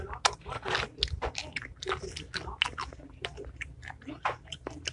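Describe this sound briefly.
Dog chewing a pickle.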